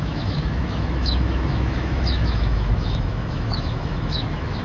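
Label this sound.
bird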